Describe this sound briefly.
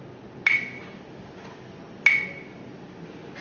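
Dashcam touchscreen display beeping as its menu buttons are tapped.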